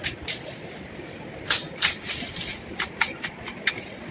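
Grass and leafy stems being cut by hand with a sickle: a faint, irregular string of sharp snicks and rustles, loudest about two seconds in.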